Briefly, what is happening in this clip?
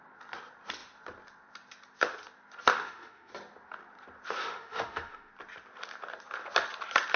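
A cardboard trading-card box being handled and opened on a glass tabletop: irregular sharp taps, clicks and knocks of the box, its lid and the packs against the glass, with rustling of the packaging.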